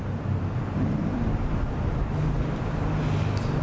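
Loud low rumbling noise, with a steady low hum setting in about halfway through.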